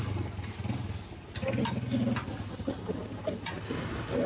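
Steel ladle and utensils clinking against steel pots and trays, in short scattered clinks over a low steady hum.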